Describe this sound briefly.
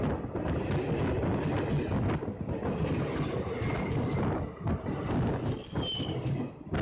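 Indian Railways coaches rolling directly overhead.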